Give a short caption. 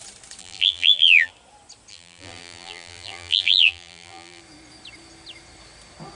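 Caged female red-whiskered bulbul calling.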